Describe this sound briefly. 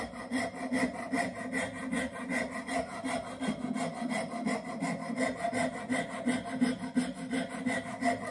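Shinto rasp cutting into the wooden handle of a hatchet with fast back-and-forth strokes, taking the handle down into rough flat planes.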